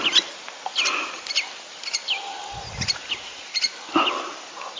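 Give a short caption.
Young meerkats calling softly.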